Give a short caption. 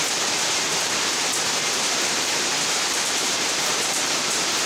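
Peanut cleaning machine running: a steady, loud rush of masses of raw peanuts rattling and sliding over sheet metal in the feed trough and round sieve bin, with faint fine ticks throughout.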